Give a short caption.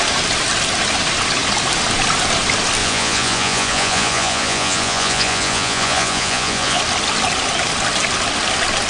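Shallow rocky stream trickling over stones: a faint, steady rush of running water with light splashing.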